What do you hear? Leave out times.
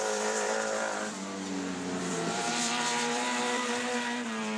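Off-road race car engines revving hard on a dirt track.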